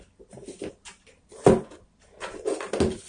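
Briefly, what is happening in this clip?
Small cardboard box being pawed, nosed and shoved across a laminate floor by a cat: irregular scuffs, scrapes and knocks of cardboard.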